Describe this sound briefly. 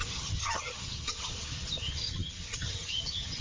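Boiled mushrooms frying in a wok of cooked-down spice masala, sizzling steadily while a spatula stirs them.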